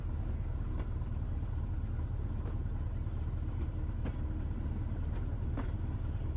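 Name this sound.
diesel train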